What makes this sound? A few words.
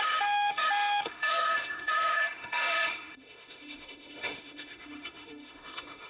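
alarm clock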